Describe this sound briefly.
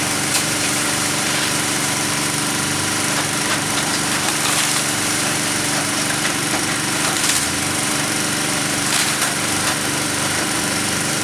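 Case tracked excavator's diesel engine running steadily as it works a demolition debris pile, with a few sharp cracks and knocks of breaking wood and rubble scattered through.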